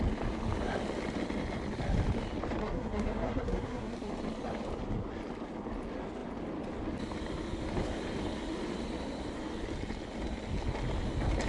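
Trek Remedy mountain bike rolling along dry dirt singletrack: steady tyre noise on dirt with a few short knocks and rattles from the bike over bumps, and wind buffeting the helmet-camera microphone.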